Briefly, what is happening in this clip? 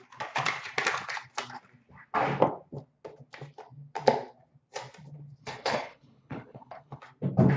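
Handling noise as a trading-card box and its packs are opened: irregular clicks, taps and crinkles of cardboard and wrapper.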